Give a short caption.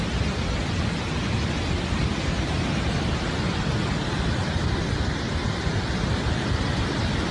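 Floodwater surging out of a dam's open spillway gates: a steady, loud rushing of water and spray that does not change.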